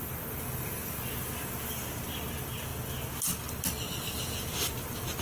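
A few sharp clicks from a plastic push-button fishing reel being handled, over a steady low hum. The loudest click comes about three and a half seconds in, and a few lighter ones follow.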